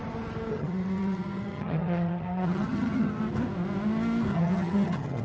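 A car engine revving hard, its pitch rising and falling again and again with the throttle, with tyre noise underneath.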